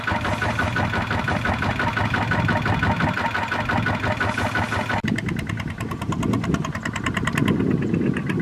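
Single-cylinder Kubota RT120 diesel engines of two-wheel walking tractors running with a fast, even chugging. About halfway through, the sound changes abruptly to a lower, rougher run with clearly spaced strokes.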